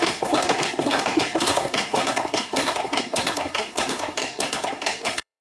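Rapid, irregular clicking and knocking from the mechanism of a 1937 Stover stationary engine during a start attempt, with no steady running note: the engine is not firing because the fuel tank is short of gas. The sound cuts off suddenly near the end.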